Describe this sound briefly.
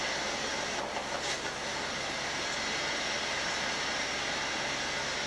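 Recording of stormy weather played loudly through a speaker: a steady, even rushing hiss.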